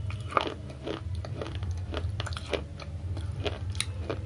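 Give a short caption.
Slate pencil pieces (slate chips) being crunched and chewed.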